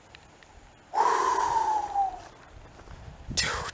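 A man's long, loud sigh about a second in, its pitch falling as the breath runs out: an excited exhale.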